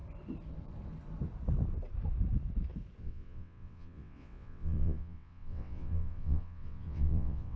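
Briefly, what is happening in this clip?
Wind buffeting the microphone in uneven gusts, with water slapping at a small boat's side and scattered short knocks and splashes as a hooked shark is brought to a landing net.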